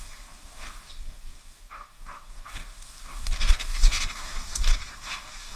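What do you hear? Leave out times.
Footsteps and the swish and crackle of brush, twigs and leaves against clothing as someone pushes through dense forest undergrowth.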